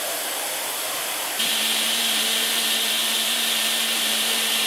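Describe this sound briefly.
Brother Speedio CNC machining center milling metal.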